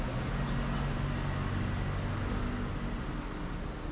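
A steady low mechanical hum with a faint noise haze, unchanging throughout.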